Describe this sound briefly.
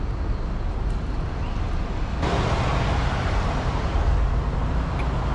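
City street traffic noise: a steady wash of passing cars and other road vehicles, with a heavy low rumble.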